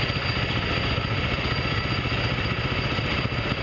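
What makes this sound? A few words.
kart engine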